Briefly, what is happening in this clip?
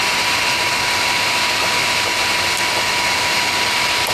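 Ender 3 V2 3D printer running: a steady fan hiss with a thin steady tone.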